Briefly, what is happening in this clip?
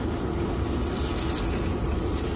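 Pieces of pickled Indian mackerel coated in red chilli masala, frying in hot oil in a pan with a steady sizzle.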